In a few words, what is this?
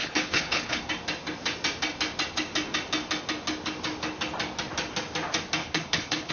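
woodpecker toy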